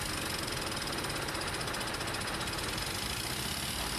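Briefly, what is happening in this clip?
A heavy vehicle engine running steadily, an even low rumble.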